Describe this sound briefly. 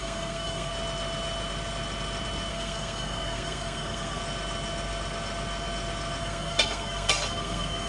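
Cummins ISB diesel of a hook-hoist roll-off truck running steadily while the hydraulic hook arm moves, with a steady whine over the engine.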